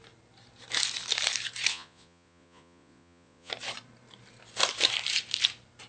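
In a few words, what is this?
paper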